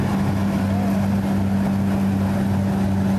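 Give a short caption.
Kubota DC-60 combine harvester running as it cuts ripe rice: a loud, steady drone from its diesel engine and threshing machinery.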